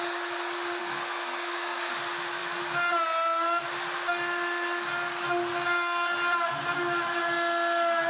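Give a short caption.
Home-built CNC router at work, its spindle running steadily as the bit cuts into a wooden board.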